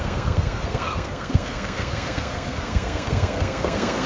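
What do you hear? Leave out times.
Wind buffeting the microphone in uneven gusts over a steady wash of sea, with short, high bird calls several times.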